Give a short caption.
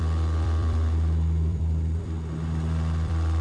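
Cabin sound of a de Havilland Canada Dash 8 Q300's Pratt & Whitney Canada PW123-series turboprop and four-blade propeller at take-off power through liftoff and the initial climb: a loud, deep, steady drone heard from beside the engine.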